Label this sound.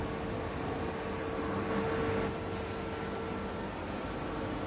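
toy motor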